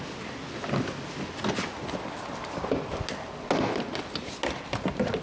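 Plastic wheel-arch liner of a Nissan X-Trail being pried loose with a hooked tool and bent back by hand: a run of sharp plastic clicks and knocks, loudest about two and a half to three and a half seconds in.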